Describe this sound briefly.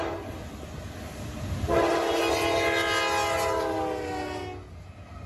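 Freight locomotive's multi-chime air horn sounding for a grade crossing.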